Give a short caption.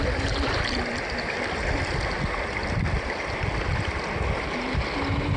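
River water swishing and lapping around kayaks.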